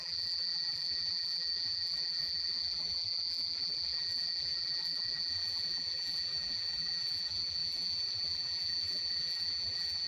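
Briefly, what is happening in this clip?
Night-time chorus of frogs and insects.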